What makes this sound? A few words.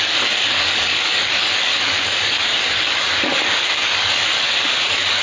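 frying food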